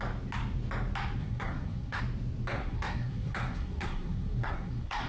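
Table-tennis rally: a ping-pong ball clicking back and forth off the paddles and the table, about two to three clicks a second, with the loudest click near the end as the point finishes.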